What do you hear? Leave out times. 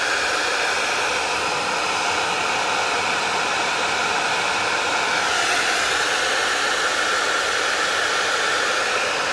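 Heavy-duty hair dryer running, a steady rush of air.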